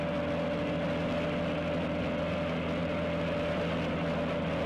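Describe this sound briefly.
A heavy six-wheel tanker truck's engine running hard at steady revs as it fords a fast river, over the noise of rushing water.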